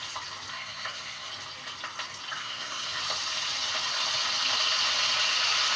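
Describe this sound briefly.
Yoghurt-marinated chicken pieces sizzling in hot oil in a kadai as they are added for shallow frying.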